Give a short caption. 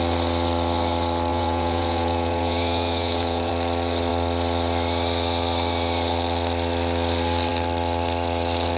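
String trimmer (grass cutter) running at a steady high speed as its line head trims grass, a constant motor drone with no change in pitch.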